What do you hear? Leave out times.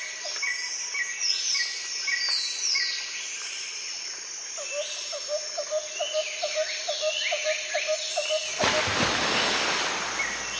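Birds chirping and calling over insect chirps, with a quick repeated trill coming and going.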